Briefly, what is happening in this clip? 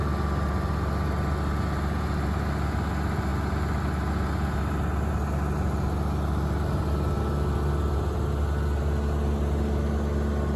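Ford-New Holland 8670 tractor's six-cylinder diesel engine running steadily, turning a New Holland F62B forage blower through the PTO shaft. The sound is loud and even, with no change in engine speed.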